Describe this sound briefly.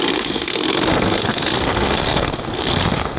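Enya VT240 four-stroke V-twin model engine with RCEXL spark ignition, bench-running.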